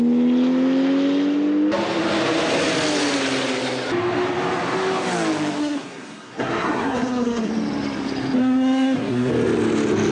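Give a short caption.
Turbocharged Porsche 911-based race cars' flat-six engines revving hard, rising and falling in pitch through gear changes as the cars accelerate and pass by. It comes as a string of short clips.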